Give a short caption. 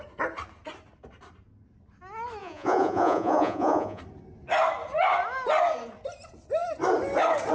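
Dog barking repeatedly in quick runs.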